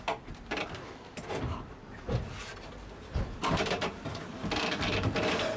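Knocks, taps and scraping of a white-painted wooden shelf unit being shifted and pressed into place against a van's side wall, with a longer stretch of rubbing and scraping in the second half.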